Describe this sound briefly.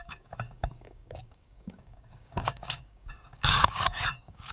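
Kitchen knife cutting a yellow bell pepper on a plastic cutting board: several short cutting strokes with sharp clicks.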